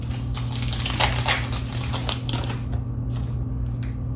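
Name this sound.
foil wrapper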